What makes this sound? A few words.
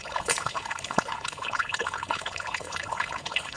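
fountain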